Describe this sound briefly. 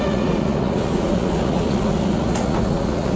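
Steady running noise inside a city bus cabin, with a tram passing close alongside on its track.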